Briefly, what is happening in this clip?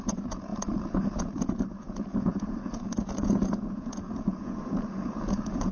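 Mountain bike ridden fast down a dirt forest trail: a steady rush of wind and tyre noise, broken all through by frequent clicks and rattles as the bike clatters over bumps.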